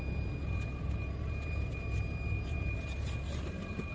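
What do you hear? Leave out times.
Yutong bus's freshly overhauled Yuchai six-cylinder diesel engine idling steadily, heard from inside the driver's cab as a low, even rumble. A thin, steady high tone sits over it.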